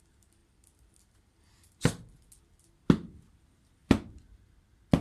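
Four sharp, loud blows about a second apart, struck by a man swinging his arm down hard, starting about two seconds in.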